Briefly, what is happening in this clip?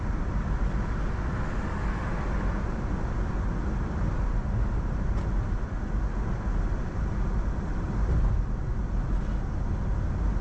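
Steady road noise from a car being driven: a continuous low rumble of tyres and engine, with no distinct events.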